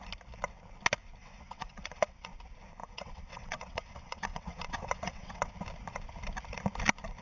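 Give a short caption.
Dry grass brushing and scraping against a dog's collar-mounted camera as the dog runs through a field, with the dog's quick footfalls and frequent sharp knocks and clicks throughout.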